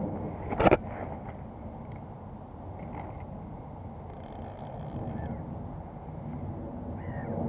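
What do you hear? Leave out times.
Birds calling again and again, in short repeated calls with bursts of higher calls, over a steady low rush of river water and wind. One sharp click.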